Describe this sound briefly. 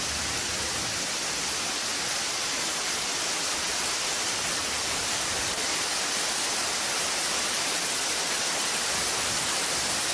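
Steady rain falling, an even hiss throughout.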